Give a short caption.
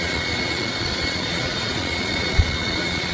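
Airliner jet engines running with a steady high whine over a rushing noise.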